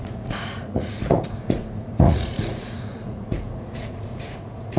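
Spoon beating thick cake batter in a plastic mixing bowl: soft scraping and rubbing with irregular knocks of the spoon and bowl, the loudest about two seconds in.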